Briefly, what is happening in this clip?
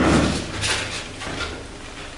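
Handling noise at a stopped belt grinder: a few separate knocks and scrapes as the knife blank is set aside and the abrasive belt is slipped off its wheels.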